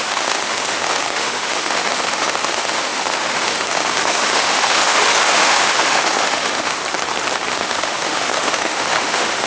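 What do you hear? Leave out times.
Thunderstorm downpour.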